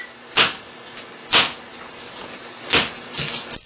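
African grey parrot making a series of sharp, single clicks, roughly one a second, with a short high whistle near the end.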